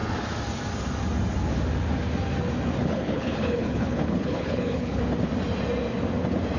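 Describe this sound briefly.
A CSX freight locomotive sounds its multi-note air horn in three long blasts for the grade crossing as it approaches.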